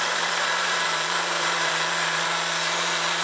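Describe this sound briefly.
Porter-Cable plunge router switched on.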